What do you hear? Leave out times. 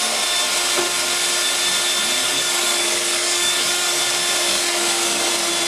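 Cordless Milwaukee drill spinning a wire wheel against car body sheet metal, a steady motor whine under the scratchy rasp of the wire bristles, as it strips old seam sealer and putty filler down to bare steel.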